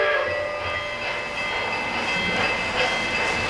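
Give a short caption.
O-gauge model trains running on three-rail track with a steady rumble and a constant whine.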